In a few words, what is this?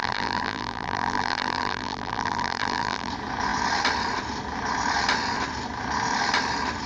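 toy robot motor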